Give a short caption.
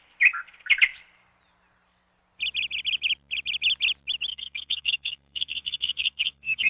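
High bird-like chirping.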